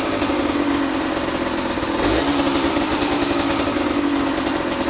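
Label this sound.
motorcycle engine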